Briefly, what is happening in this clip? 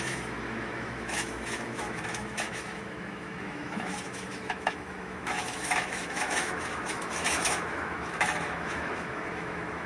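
Kittens playing with a small toy on a tiled floor.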